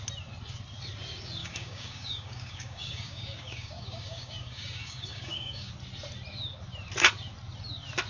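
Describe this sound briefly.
Live snakeheads flapping and slapping against a metal pot and the grass as they are handled.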